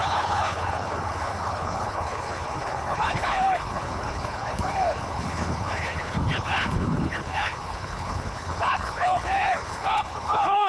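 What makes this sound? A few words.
shouting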